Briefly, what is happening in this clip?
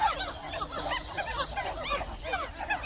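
A flock of birds calling together: many short, rising-and-falling calls overlapping in a continuous chatter.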